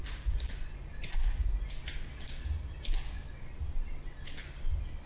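A computer mouse being clicked: about a dozen faint, sharp clicks at irregular intervals, some coming in quick pairs.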